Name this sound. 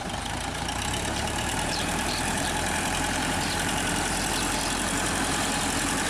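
tractor engine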